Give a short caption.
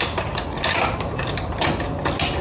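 Irregular metallic clicks and knocks from mounting a golf cart wheel.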